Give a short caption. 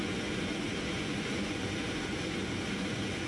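Boeing 757-200 jet engine and airflow roar heard inside the cabin over the wing as the airliner lands, steady throughout.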